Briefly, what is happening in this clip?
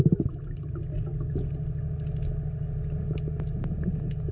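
Steady low hum of a loading ship's machinery heard underwater.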